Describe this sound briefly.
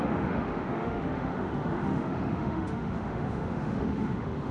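Formation of military jets flying past.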